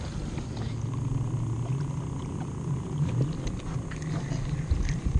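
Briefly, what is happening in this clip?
Bow-mounted electric trolling motor humming steadily, over wind and water noise, with a few light clicks.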